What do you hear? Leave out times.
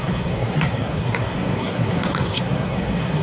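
A metal spoon stirring macaroni and cheese in a stainless steel saucepan: wet squishing of the pasta in thick cheese sauce, with several sharp, irregular clicks as the spoon knocks against the pan.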